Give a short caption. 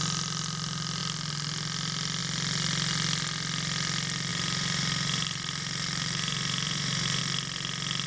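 Triple-expansion model steam engine running on steam: a steady fast-running hum with plenty of steam hiss.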